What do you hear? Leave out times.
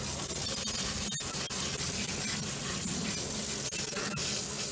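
Water hissing from a garden hose spray nozzle as it is sprayed onto a car's front suspension and brake parts in the wheel well, rinsing off cleaner.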